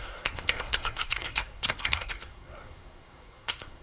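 Computer keyboard being typed on: a quick run of keystrokes for about two and a half seconds, then a pause and a single keystroke near the end.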